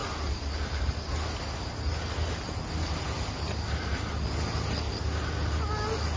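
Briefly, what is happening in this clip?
Insects trilling steadily in the woods, one unbroken high-pitched note, over a low rumble.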